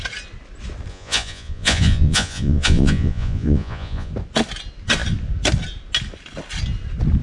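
Steel shovel working stony soil: a string of sharp clicks as the blade knocks against gravel and stones, then a longer rasping scrape near the end.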